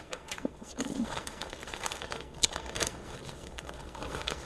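Thin plastic food bag crinkling as it is handled and a spoon scoops dry ingredients out of it, an irregular crackle with one sharper click about two and a half seconds in.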